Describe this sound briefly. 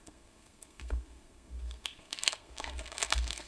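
A 2020 Contenders football fat pack's plastic-foil wrapper being crinkled and torn open by hand.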